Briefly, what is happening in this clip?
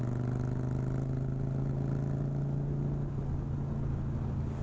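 Indian Scout Bobber's V-twin engine and exhaust running at cruising speed, heard from the handlebars with wind rushing over the microphone. The engine note shifts in pitch several times as the throttle and gears change.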